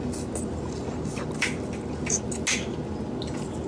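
Eating crab legs by hand: a few short, sharp clicks and wet, squishy sounds of shell and meat at the mouth, the loudest click coming a little past halfway, over a steady low hum.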